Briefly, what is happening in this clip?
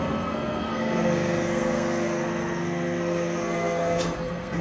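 Hydraulic metal-chip briquetting press running as its ram comes down and compresses the chips in the hopper.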